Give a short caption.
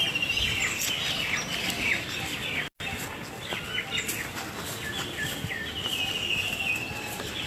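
Small birds chirping and calling.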